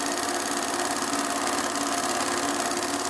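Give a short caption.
Industrial embroidery machine stitching gold thread into fabric, its motor and needle running at a steady speed without a pause.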